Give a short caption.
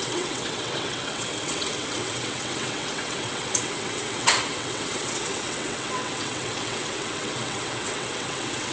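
Masala-coated peanuts deep-frying in hot oil in a non-stick pan: a steady sizzling hiss with a few sharp pops scattered through it as more pieces are dropped in.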